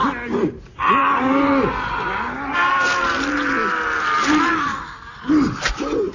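Men groaning and grunting with strain while grappling in a headlock, with one long, drawn-out strangled groan through the middle. A couple of sharp impacts come near the end.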